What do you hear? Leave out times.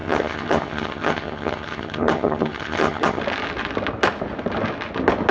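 New Year's fireworks going off: a dense, irregular run of sharp bangs and cracks over a continuous crackle.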